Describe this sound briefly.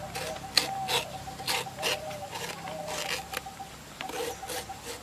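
Knife slicing through a raw banana flower core in quick, irregular strokes, each cut a sharp crisp click. A rapid pulsed chirping call runs behind it.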